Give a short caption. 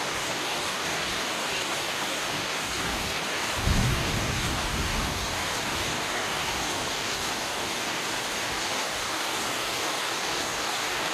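Heavy rain falling steadily on river water and on the tarpaulin and plastic covers of moored boats.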